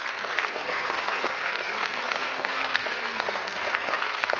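Audience applauding steadily, a dense patter of many hands clapping, with a faint voice heard under it about two seconds in.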